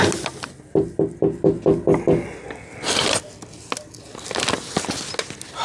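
Rapid knocking, about eight short knocks in a second and a half, followed by a brief rushing noise and a few scattered clicks.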